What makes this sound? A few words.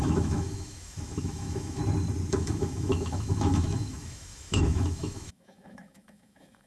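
chain-link fence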